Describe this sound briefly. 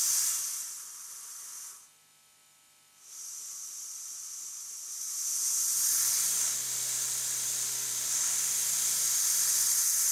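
Four-cylinder oscillating model marine steam engine running on compressed air, its exhaust hissing steadily.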